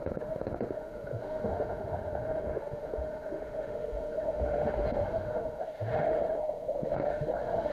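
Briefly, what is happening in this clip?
Muffled underwater ambience heard through a submerged camera: a steady, dull water hiss and swash.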